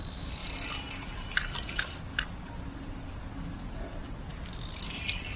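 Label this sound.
fishing reel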